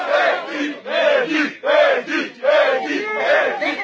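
A group of men chanting in unison, loud shouted syllables, a few a second, with short breaks between phrases: a football team celebrating a win.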